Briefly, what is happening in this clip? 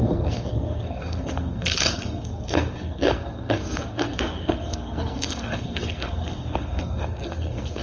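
A woman chewing mouthfuls of rice with mutton curry and a crisp fried topping, with many sharp crunches.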